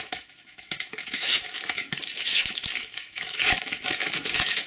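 Panini sticker packet being torn open and its wrapper crinkled in the hands, a dense crackling from about a second in until near the end.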